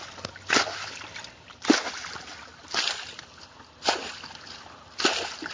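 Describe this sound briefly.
Muddy water being bailed from a small pool with a plastic bucket.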